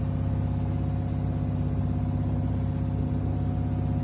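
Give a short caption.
Outrigger boat (bangka) engine running steadily under way, a loud, even drone that holds one pitch throughout.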